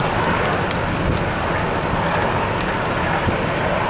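Steady rush of wind and rain from the tornado's storm, buffeting the microphone, with two short dull thumps, one about a second in and another near the end.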